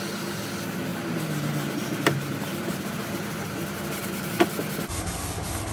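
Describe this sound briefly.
A hand rubbing oil into a bare wooden table top, a soft rubbing over a steady background hum.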